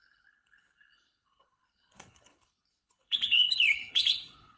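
Ruby-throated bulbul (kutilang emas) calling: one short, loud phrase of clear, slurred whistled notes about three seconds in, after a faint thin note and a single click.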